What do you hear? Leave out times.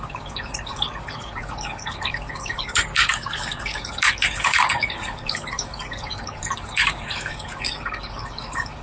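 Clicky blue-switch keys of an HP GK100 mechanical keyboard being pressed in quick runs of clicks, with short pauses between the runs.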